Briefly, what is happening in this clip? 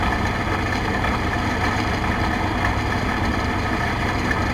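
Race car's engine idling steadily while the car sits stationary, heard from the open cockpit.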